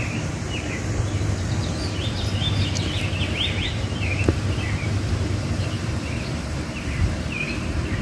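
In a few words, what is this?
bird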